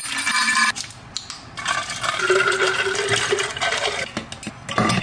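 Water running into a large insulated water bottle as it is filled, in two spells: a short one, then a longer one of about three seconds.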